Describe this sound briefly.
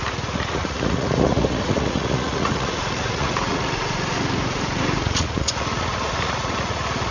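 Motorcycle running steadily while being ridden, its engine a low, even drone under road noise.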